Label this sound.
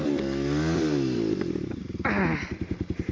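motorcycle engine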